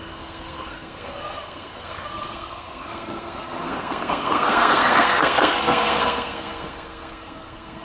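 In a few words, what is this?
RC helicopter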